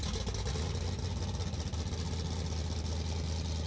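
Cammed 2014 Chevrolet Camaro SS 6.2-litre V8 idling loud just after starting, running on open headers with the whole exhaust system removed.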